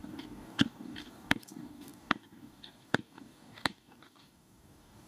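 Basketball dribbled on an asphalt court: five sharp bounces, about one every three-quarters of a second. The bouncing stops about four seconds in, when the ball is caught.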